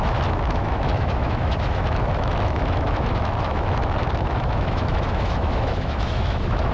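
Steady rush of wind over a camera mounted outside a light airplane in flight, with the low, even drone of the engine and propeller underneath.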